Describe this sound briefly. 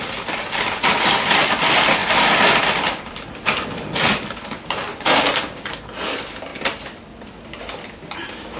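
Paper rustling and crinkling as a gift is unwrapped from a brown paper bag and paper wrapping.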